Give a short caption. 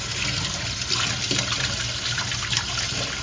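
Kitchen faucet running steadily into a stainless steel sink, the stream splashing over hands rinsing pennies, with a low steady hum underneath.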